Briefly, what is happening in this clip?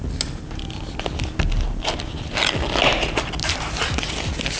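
Unboxing a Monopoly Deal card game: the cardboard carton being opened out, the wrapped card deck handled and the paper rules leaflet unfolded, with crinkling, rustling and scattered clicks and taps.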